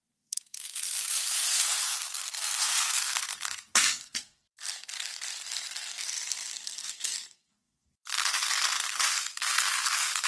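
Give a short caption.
Plastic pin art toy: many plastic pins sliding and clattering through the holes of the clear frame as they are pushed.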